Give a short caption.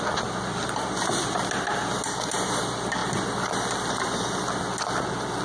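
Baby Hermann's tortoise scrabbling over bark-chip substrate.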